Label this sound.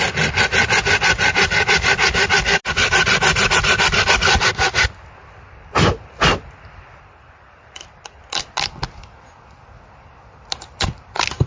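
saw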